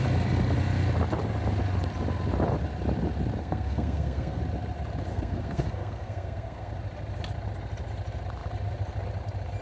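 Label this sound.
motorcycle engine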